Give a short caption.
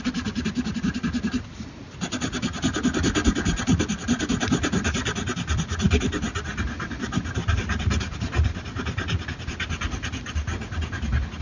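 Pencil scribbling rapidly back and forth on paper, shading in a dark edge: a faint, even scratching of short quick strokes.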